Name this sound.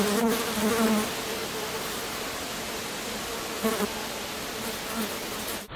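flying insect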